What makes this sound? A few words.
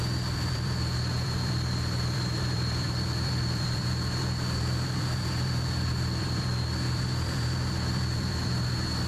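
airplane engine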